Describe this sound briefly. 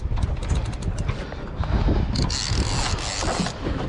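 Wind rumbling steadily on the microphone over open sea.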